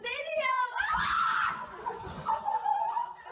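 Several women laughing and shrieking. The loudest part is a shrill burst lasting close to a second, starting about half a second in.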